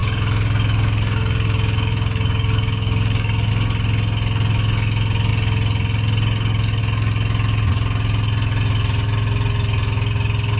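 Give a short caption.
Outrigger boat's engine running steadily at a constant speed, heard close up from on board, with a strong low hum.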